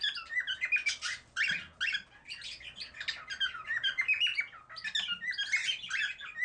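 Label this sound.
birds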